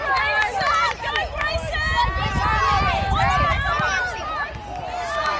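Several spectators and young players shouting and calling out at once, many raised voices overlapping, as play runs toward the goal.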